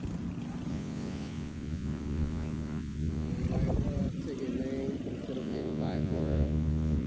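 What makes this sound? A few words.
mini bike engine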